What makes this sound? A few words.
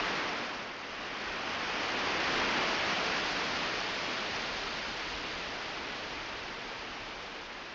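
noise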